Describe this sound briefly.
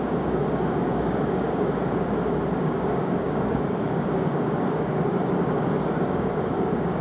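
Steady cabin roar of a McDonnell Douglas MD-88 airliner cruising at high altitude, heard from inside the cabin: the airflow and the rear-mounted Pratt & Whitney JT8D turbofans make one even noise with a low hum running under it.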